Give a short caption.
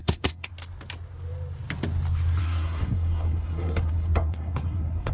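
Airsoft guns firing.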